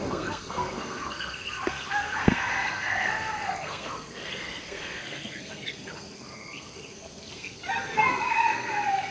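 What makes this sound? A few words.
rooster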